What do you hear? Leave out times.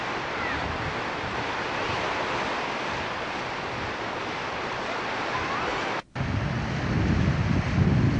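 Small waves breaking on the shore, a steady hiss of surf.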